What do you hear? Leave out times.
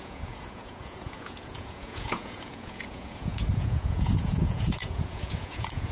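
Plastic oil filter housing cap handled in gloved hands.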